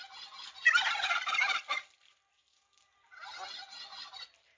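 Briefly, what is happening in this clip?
Domestic turkey toms gobbling.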